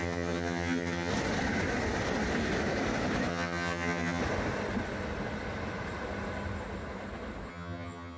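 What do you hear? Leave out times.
SBB EuroCity electric train passing at speed, a rush of wheel and rail noise.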